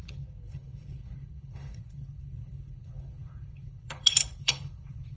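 Light plastic clicks and taps from handling a small ink pad and a clear acrylic stamp block, with a short cluster of sharper clicks a little past three and a half seconds in, over a low steady hum.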